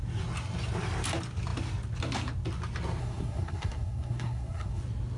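Plastic LEGO train-car modules being handled and set down on a wooden table: a series of irregular clicks and knocks, the loudest about a second in, over a steady low hum.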